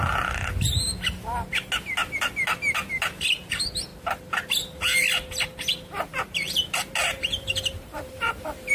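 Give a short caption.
Javan myna (jalak kebo) calling in a fast, varied run.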